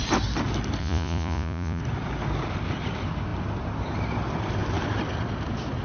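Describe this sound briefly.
Radio-controlled off-road truck driving fast over gravel and dirt.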